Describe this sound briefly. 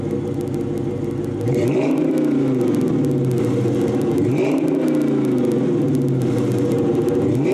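Dodge Challenger SRT8 392's 6.4-litre HEMI V8 through a Flowmaster exhaust, idling with short throttle blips.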